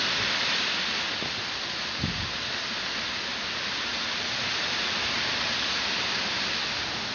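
Strong wind blowing through the leafy crowns of trees, a steady rustling hiss of leaves, with one brief low buffet of wind on the microphone about two seconds in.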